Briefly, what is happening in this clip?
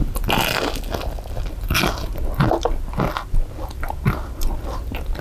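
Biting and chewing crisp croffles (croissant waffles) topped with whipped cream and chocolate: a steady run of crackly crunches.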